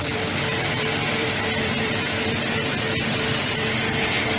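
Mitsui Seiki HU 40 A horizontal machining center running with coolant spraying inside its enclosure: a steady hiss over a steady machine hum, with a faint click about three seconds in and a sharper knock near the end.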